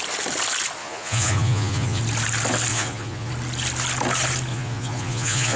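Ram pump cycling: water spurts out of its weighted waste valve in bursts about every second and a half, each with a sharp clack of the valve. A steady low hum joins about a second in.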